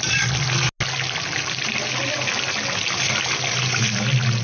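Thick liver gravy simmering and bubbling in an aluminium pan while a metal ladle stirs through it, with a steady hiss underneath. The sound cuts out for an instant about half a second in.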